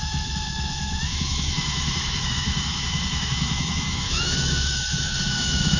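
Small electric power-tool motor running with a steady whine that steps up in pitch twice, about a second in and again about four seconds in, over a low rough rumble.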